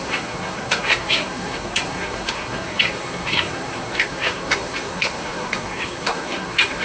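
Close-miked chewing of food: soft, irregular wet mouth clicks and smacks, a few a second.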